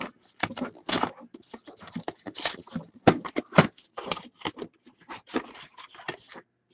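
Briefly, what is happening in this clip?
Plastic wrap and card-box packaging crinkling, crackling and tearing as a sealed box of hockey cards is opened: a run of irregular sharp crackles and scrapes.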